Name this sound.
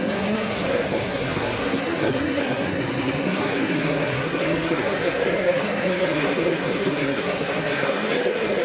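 electric train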